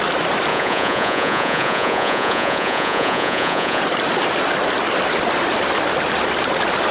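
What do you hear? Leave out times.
Shallow stream flowing steadily, a continuous even rush of moving water.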